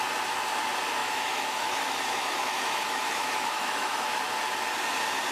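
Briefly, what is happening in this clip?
Hand-held hair dryer running steadily on the phone's front glass, a rush of air with a faint steady whine, heating the glass to loosen its adhesive.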